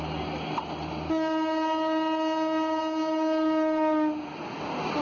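WAP-7 electric locomotive of an Indian Railways Rajdhani Express sounding its horn as it runs through the station: one long steady blast of about three seconds, then a short blast near the end, over the rumble of the train.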